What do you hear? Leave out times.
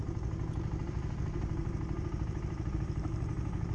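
Motorcycle engine running while being ridden, loud and continuous.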